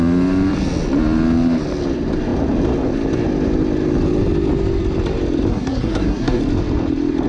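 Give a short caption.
1972 Yamaha RT2 360's single-cylinder two-stroke engine under way, revving up and dropping back with the gear changes.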